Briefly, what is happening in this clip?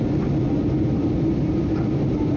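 Steady cabin noise of a Boeing 737-800 airliner climbing after takeoff: its CFM56 jet engines and the rushing airflow make an even, low rumble and hiss that holds without change.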